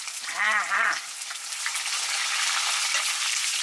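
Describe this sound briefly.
Food frying in hot oil in a pan, sizzling and crackling.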